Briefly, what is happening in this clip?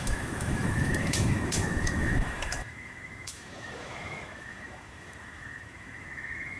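Wood campfire crackling with scattered sharp pops and a couple of short whooshing swells, over a steady high-pitched chorus of night insects.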